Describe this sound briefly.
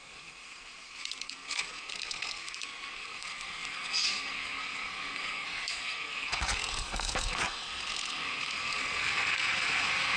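Trek Superfly mountain bike rolling on asphalt.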